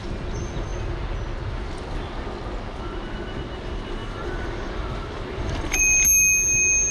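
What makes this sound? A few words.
bicycle bell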